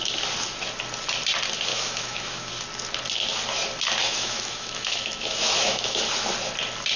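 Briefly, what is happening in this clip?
Gloved hands kneading and squeezing a crumbly biscuit, chocolate and peanut dough in a plastic bowl: an irregular crackling and squishing with the rustle of disposable plastic gloves.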